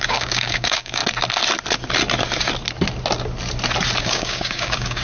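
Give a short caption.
Trading cards and pack wrappers being handled.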